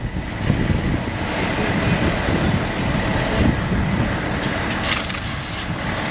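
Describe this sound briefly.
Fire apparatus engines running steadily at pump speed: a continuous low rumble and noise with a faint steady high whine.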